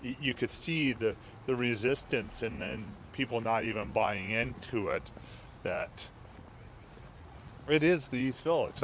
Through telling and sharing stories about the East Village, the project gives space to experiences and histories that are not adequately recognized.
AB, Canada, 1 March 2012